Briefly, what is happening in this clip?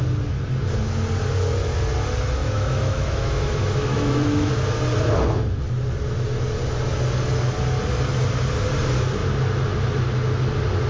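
BMW 325 E36 straight-six engine running hard at track speed, heard from inside the cabin together with road and tyre noise.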